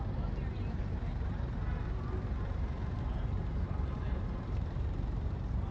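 Steady rumble of city traffic, with faint voices of people around.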